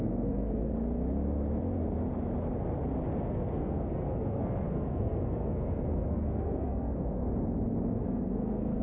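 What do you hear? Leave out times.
Yamaha Ténéré 700's parallel-twin engine running under way, its pitch rising and falling with the throttle.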